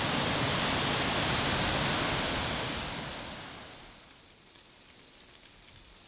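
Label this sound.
waterfall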